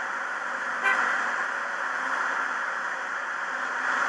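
A single short, pitched toot like a horn about a second in, over a steady hiss.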